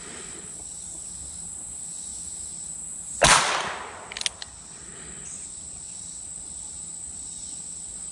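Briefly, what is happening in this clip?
Ruger single-action revolver firing .22 Short rounds.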